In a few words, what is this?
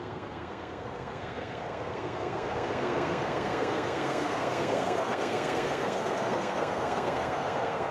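steam locomotive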